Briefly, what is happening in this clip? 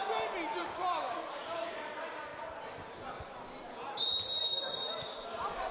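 A basketball being dribbled on a hardwood gym floor under the chatter of a standing crowd, echoing in a large hall.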